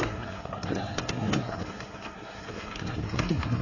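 Mountain bike riding fast down dirt singletrack: tyres rolling over the trail, with frequent clicks and rattles from the bike over bumps. A brief thin whine sounds about a second in.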